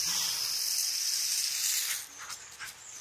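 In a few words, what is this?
dog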